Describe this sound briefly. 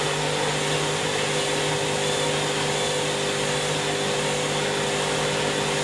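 Candy front-loading washing machine spinning steadily: a constant motor whine and hum over an even rushing hiss.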